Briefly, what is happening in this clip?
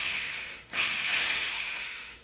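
Electric drill with a sharp 1/8-inch bit cutting slowly into the peen marks on a metal wheel-bearing retainer, throwing off chips.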